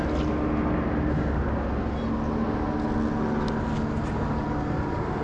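A boat motor running steadily: a low rumble with a faint steady hum that drops out briefly and comes back.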